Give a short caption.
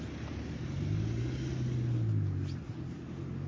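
Road traffic: a steady rumble of cars on the street.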